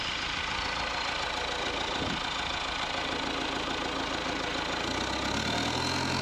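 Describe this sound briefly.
Cummins 4BT 3.9 L turbo-diesel four-cylinder running under load while driving, picked up close to the engine. Its note climbs and drops back several times as it pulls through the gears, with a faint high whistle rising and falling above it.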